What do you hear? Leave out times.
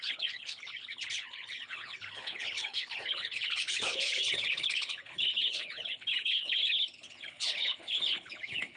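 A flock of budgerigars chattering nonstop, a dense stream of high chirps and warbles.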